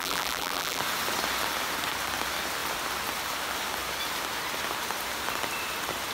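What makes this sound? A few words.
rain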